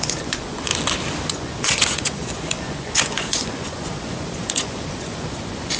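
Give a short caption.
Fabric scissors snipping through cotton fabric in short, irregular cuts, with the light crackle of the fabric being handled between cuts.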